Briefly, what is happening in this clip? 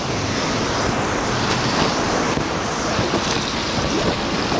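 Passing road traffic on a wet street: a bus and cars going by with a steady hiss of tyres on the wet road. The sound is heaviest.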